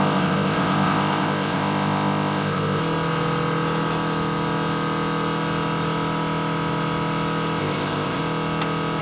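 Electric fuel pump running with a steady hum, holding the fuel system at about 7 psi for a leak check.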